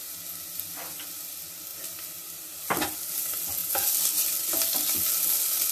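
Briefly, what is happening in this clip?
Onions sizzling as they fry in a nonstick pan.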